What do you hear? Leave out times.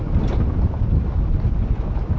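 Wind buffeting the microphone from a moving vehicle, a steady low rumble of rushing air and road noise.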